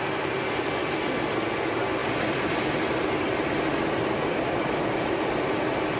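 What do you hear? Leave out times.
Steady in-flight cockpit noise inside a Blue Angels F/A-18 Hornet: a constant rush of engine and airflow noise with a steady hum and faint thin high whines. It holds at the same level throughout.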